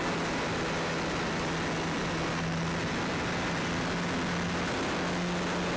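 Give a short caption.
Super Cub LP RC plane's electric motor and propeller, heard up close from a camera on the plane: a steady motor whine over loud wind and propeller rush.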